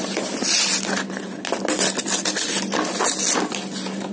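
Paperboard Rogaine carton and its paper lining being handled and pulled open: dry rustling, scraping and crinkling with scattered small clicks, loudest in a rustle of paper about a second in.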